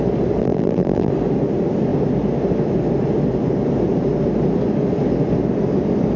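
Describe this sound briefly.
Steady engine and airflow noise heard inside the cabin of a McDonnell Douglas MD-80 airliner climbing out after takeoff, from its rear-mounted Pratt & Whitney JT8D engines. A deep, even rush with a faint steady hum, unchanging throughout.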